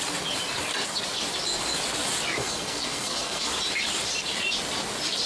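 Microfiber cloth wiping water off engine-bay parts: faint rubbing with scattered short high squeaks, and a light knock about half a second in.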